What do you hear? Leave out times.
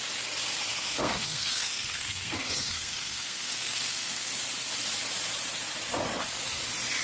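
Upholstery extraction tool on a hose: the extractor's vacuum hisses steadily as it pulls air and water through the tool's head.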